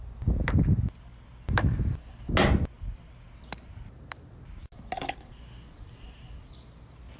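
A golf club swung through the air several times: three loud whooshes in quick succession, with a few sharp clicks.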